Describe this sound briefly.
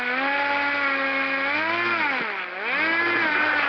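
Small homemade airboat's motor and propeller running with a steady whine.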